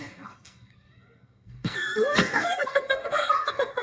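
A person laughing, starting about two seconds in after a brief pause.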